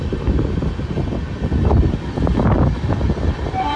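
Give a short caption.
Passenger train running along the rails, heard from aboard a moving coach: a steady rumble with clattering.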